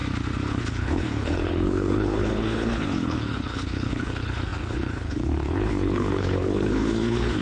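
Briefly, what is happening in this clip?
450 motocross bike's four-stroke single-cylinder engine running under load on a dirt track, its revs rising and falling over and over as the rider accelerates and backs off through the turns.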